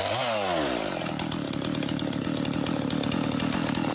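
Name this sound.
chainsaw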